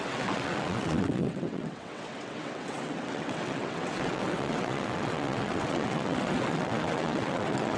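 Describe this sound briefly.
Wind buffeting the microphone over a steady rush of open sea.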